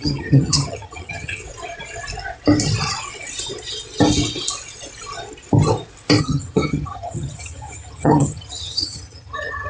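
Vegetables stir-frying in a wok over a faint sizzle, with a spatula scraping and knocking against the pan about seven times at uneven intervals as the food is tossed.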